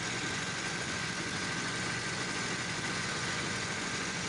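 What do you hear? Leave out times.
A stationary multi-cylinder engine driving a rice mill, running steadily at a constant speed, with the mill machinery's dense, even noise mixed in.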